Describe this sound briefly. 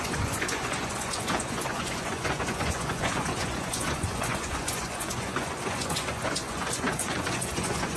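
Steady rain pattering, with many sharp individual drop ticks.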